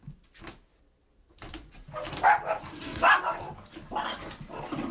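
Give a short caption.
A cat meowing: a few drawn-out, falling meows close together.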